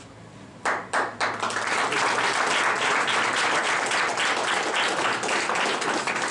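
Audience applauding: a few sharp claps about half a second in, quickly swelling into full applause that dies away near the end.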